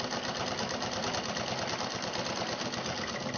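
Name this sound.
sewing machine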